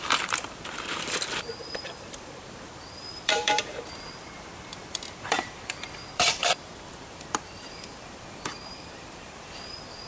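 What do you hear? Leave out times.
Metal camp cookware and a spoon clinking and scraping in sharp knocks.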